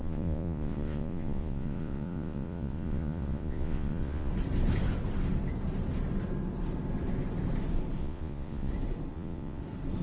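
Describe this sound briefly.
MAN NG 323 articulated bus's straight-six diesel idling steadily, with a couple of short knocks and a faint high whine that glides slowly up and down.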